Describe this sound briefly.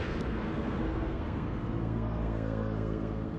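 Wind buffeting the microphone over a motorcycle running on the road.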